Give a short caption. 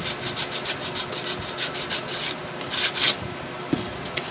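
Small sanding block rubbing over painted chipboard in runs of quick back-and-forth scratchy strokes, with short pauses between runs, sanding back dried antiquing cream to let the paint beneath show through.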